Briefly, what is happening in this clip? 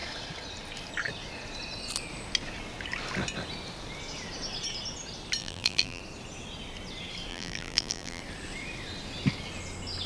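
Garden birds chirping steadily throughout.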